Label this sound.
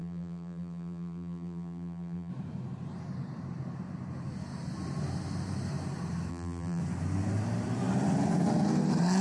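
car engine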